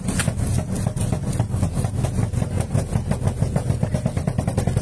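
An engine running with a rapid, steady throb.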